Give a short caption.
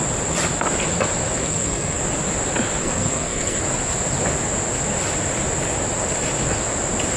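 Steady high-pitched drone of insects, with irregular scrapes and knocks of a trowel scooping mortar from a plastic bucket and working on concrete blocks.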